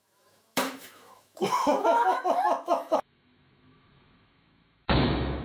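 A silver latex balloon packed with shaving foam bursting as a wooden skewer pierces it, about four and a half seconds in: a sudden pop, then a rush as the foam sprays out, dying away over a second or so.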